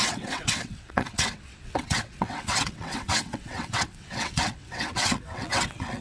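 Wooden hand plane shaving the edge of an MDF panel: a quick run of rasping strokes, about two or three a second, each cutting a thin shaving.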